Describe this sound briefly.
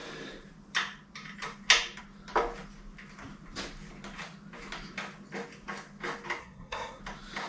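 Metal tools and small bicycle parts clinking and knocking as a bike frame's fittings are taken off, likely the rear brake: many irregular taps and clatters, with a faint steady hum underneath.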